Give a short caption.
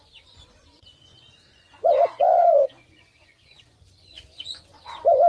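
Spotted dove giving its bow-coo call.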